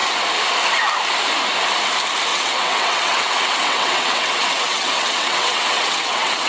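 Steady hiss and splatter of a plaza fountain's water jets shooting up from floor grates and falling back onto the wet paving.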